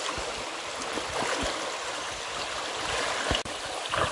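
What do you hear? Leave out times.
Shallow river running over stones, with splashing from a person wading and a dog swimming in it.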